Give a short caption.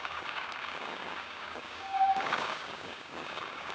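Bicycle tyres rolling and crunching over a snow-covered track, a steady rough hiss.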